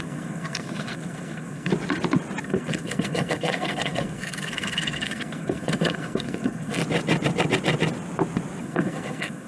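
Toothbrush bristles scrubbing a washing-machine control circuit board in rapid short strokes, a dense scratchy brushing from about two seconds in until near the end, with a few sharper ticks.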